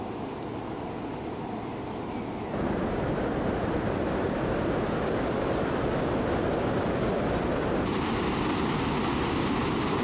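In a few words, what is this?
water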